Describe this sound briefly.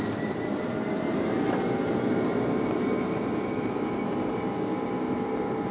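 Boeing 757-200's twin jet engines heard from inside the cabin while the airliner taxis.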